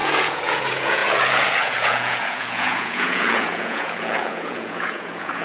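Grumman F7F Tigercat's twin Pratt & Whitney R-2800 radial engines running hard as it climbs away. The engine note pulses in beats and slowly fades.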